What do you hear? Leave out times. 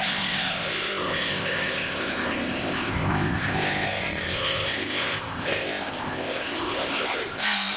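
Enduro dirt bike engines revving hard and unevenly under load as riders climb steep slopes, the pitch rising and falling with the throttle.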